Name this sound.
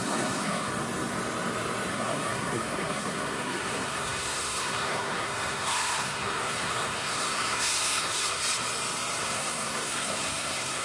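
cutting torch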